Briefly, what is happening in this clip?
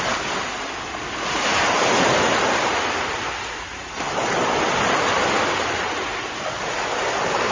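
Ocean surf: waves washing in continuously.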